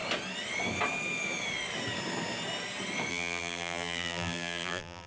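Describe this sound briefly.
Electric fishing reel motor winding in line under the heavy load of a big lingcod, a steady whine that wavers up and down in pitch.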